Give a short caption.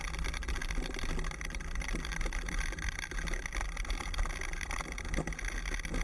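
Wind buffeting the microphone of a camera on a dog-pulled dryland rig moving fast over a dirt trail, with the rumble and rattle of the rig's wheels on the ground. It is a loud, steady low rumble that jolts unevenly with the bumps.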